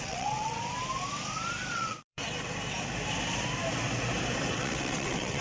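A siren wailing, its pitch falling then rising, over a steady background of street traffic noise. The sound cuts out abruptly for a moment near the middle.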